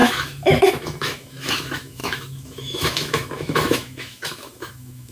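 Cardboard doll box being pulled open by hand: scattered clicks, rustles and small tears of the cardboard flaps, after a short wordless rising-and-falling exclamation from a child near the start.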